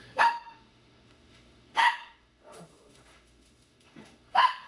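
A dog barking three times, single sharp barks spaced about two seconds apart.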